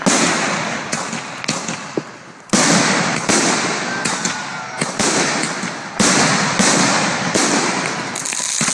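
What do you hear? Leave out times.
Fireworks going off at close range.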